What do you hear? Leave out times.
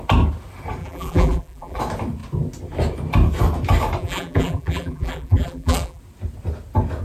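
Light, irregular clicks and knocks of metal shower fittings being handled and fitted by hand at the top of a shower slide bar on a tiled wall.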